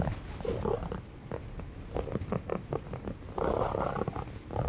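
Domestic cat purring up close, a low pulsing rumble that grows louder for a moment about three and a half seconds in.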